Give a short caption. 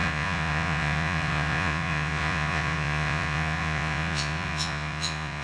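Bandolero race car's 570cc Briggs & Stratton engine running at a steady racing pace, heard loud from inside the cockpit.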